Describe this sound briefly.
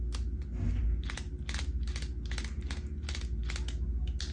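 Two-speed transmission of an Axial RBX10 Ryft RC rock bouncer being shifted back and forth by hand: a run of irregular light plastic-and-metal clicks as the shift fork slides the gears in and out of engagement, over a low steady hum.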